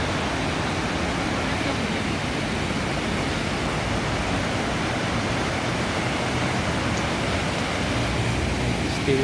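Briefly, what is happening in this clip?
Steady rush of a swollen river pouring over a weir, white water churning below it.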